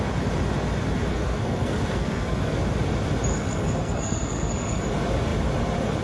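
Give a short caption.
Steady engine and road noise heard from inside a vehicle driving on a highway.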